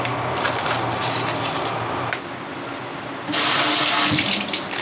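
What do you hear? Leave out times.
Water running from a kitchen tap in spells.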